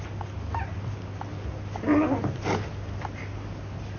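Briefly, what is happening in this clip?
Chihuahua puppies playing: light scattered clicks and scuffles.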